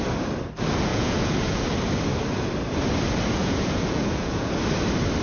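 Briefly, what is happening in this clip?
Hot air balloon's propane burner firing in two blasts.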